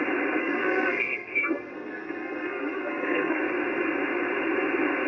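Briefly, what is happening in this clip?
Ham radio transceiver's speaker hissing with 80-metre band noise as the receiver is tuned by hand.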